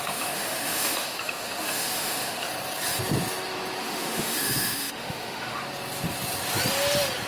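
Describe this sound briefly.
Wood being worked with tools: rubbing and scraping sounds.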